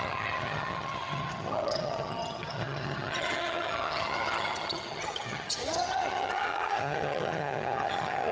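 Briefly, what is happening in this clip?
Live basketball game sounds in a sports hall: the ball bouncing on the court with sharp knocks, under scattered calls and chatter from players and spectators.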